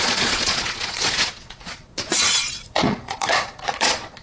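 Clear plastic bag crinkling and rustling as a small plastic toy machine is pulled out of it, then a quick run of sharp clicks and taps of hard plastic being handled.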